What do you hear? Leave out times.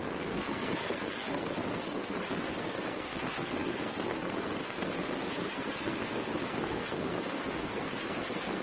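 A pyrotechnic waterfall firework, a long curtain of falling sparks, crackling as a dense, steady rattle of rapid pops.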